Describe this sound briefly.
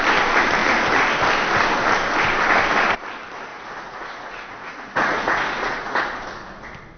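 Audience applauding.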